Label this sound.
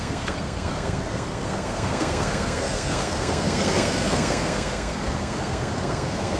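ocean waves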